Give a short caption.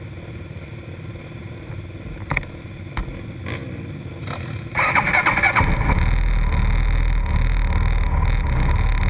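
Quad (ATV) engine idling on a motocross start line, with a few short knocks.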